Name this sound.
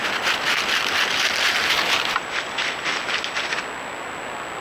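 leaf litter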